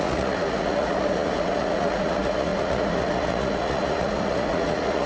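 Hexacopter's electric motors and propellers running steadily in flight: a constant hum with several steady overtones.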